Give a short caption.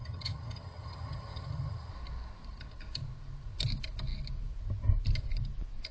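Hands working a rubber hose and its plastic connector loose in a car engine bay: scattered light clicks and knocks.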